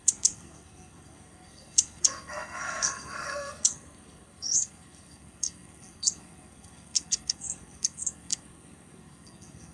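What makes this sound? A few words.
flowerpecker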